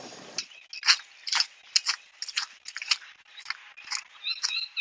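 Water trickling through a float valve into a PVC pipe reservoir as the system starts to fill: a string of short, irregular drips and splashes, a few a second.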